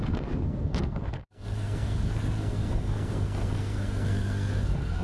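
Road and wind noise from inside a moving vehicle on a highway. After a brief dropout about one and a half seconds in, a steady low engine drone runs until a voice starts near the end.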